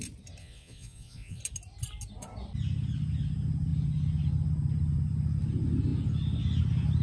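Light clicks and scrapes of a knife blade against the chulha's stones and embers, with birds chirping. About two and a half seconds in, a steady low motor drone starts and slowly grows louder, becoming the loudest sound.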